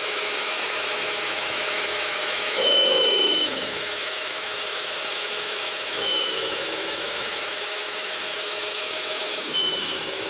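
CNC 9x20 benchtop metal lathe facing the end of a spacer with a carbide insert at about 1400 rpm: a steady hissing cutting noise over the running spindle. The sound drops suddenly near the end as the facing cut finishes.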